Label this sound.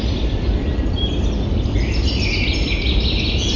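birds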